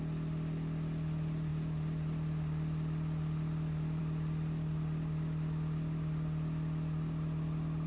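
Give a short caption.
Freshly rebuilt Z22SE four-cylinder engine running at a steady speed on its first start after the rebuild.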